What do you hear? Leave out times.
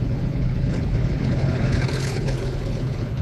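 Steady engine and tyre noise of a car driving along a highway, with the heavier noise of military armoured vehicles being overtaken.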